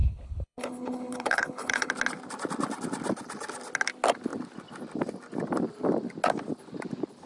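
Socket ratchet clicking and metal tools clinking while bolts on the top of the engine are undone to take off the inlet manifold. There is a quick run of ratchet clicks about one and a half seconds in and a single sharp metallic clink later on.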